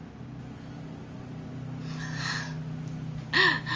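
A person sniffing at cupped hands held to the nose: one breathy sniff about two seconds in, over a steady low hum. A short voiced laugh follows near the end.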